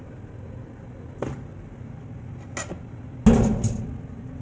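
Kitchen handling knocks as washed whole raw chickens are moved from a stainless colander into a plastic bowl: a couple of light knocks, then a loud thud about three and a half seconds in, with a second right after.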